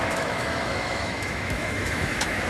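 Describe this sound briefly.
Road traffic: a steady run of cars and vans driving past.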